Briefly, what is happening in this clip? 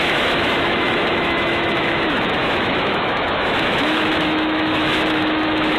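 Electric motor and pusher propeller of a Multiplex EasyStar RC plane in flight, heard from the onboard camera under a loud rushing of air.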